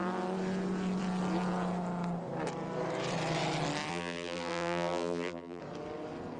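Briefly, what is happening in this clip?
Several race car engines revving hard as the cars accelerate away in a pack.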